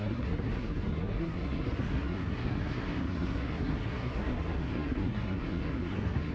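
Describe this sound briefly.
Yamaha Ténéré 700's parallel-twin engine running at a steady cruise, mixed with wind rushing over the microphone.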